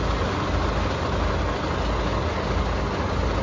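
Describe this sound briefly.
MAN TGA 40.400 dump truck's diesel engine idling steadily.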